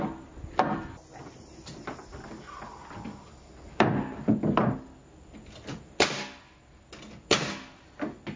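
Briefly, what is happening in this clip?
Pneumatic nailer driving framing nails into wooden deck boards: a string of about ten sharp bangs at irregular spacing, a few closely paired.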